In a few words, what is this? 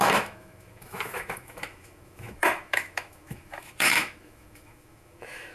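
falling objects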